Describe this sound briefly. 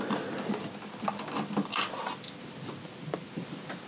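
A few sharp clicks and a brief metallic clink, one ringing for a moment, as a screwdriver works the screws of a small metal bracket inside an Amiga 600 and the parts are handled.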